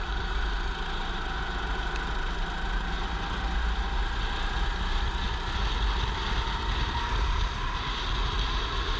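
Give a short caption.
Racing kart engine running under a heavy low rumble of wind on the helmet, its note rising and falling with speed through the corners.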